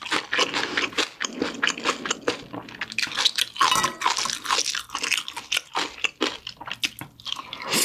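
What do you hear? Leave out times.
A wooden spoon mixing sticky rice and vegetables in a stainless steel bowl: quick, wet clicking and scraping.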